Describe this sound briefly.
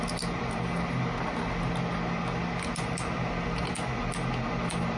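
Keys on a Keychron K8 Pro mechanical keyboard being pressed: scattered clacks, some single and some in short quick runs.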